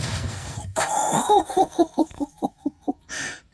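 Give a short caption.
A man laughing.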